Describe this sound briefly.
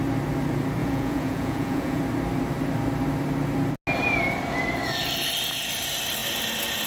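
Hankook CNC lathe taking a heavy roughing cut along a stainless steel roll with a CNMG insert and flood coolant: a loud, steady, high-pitched hiss of cutting.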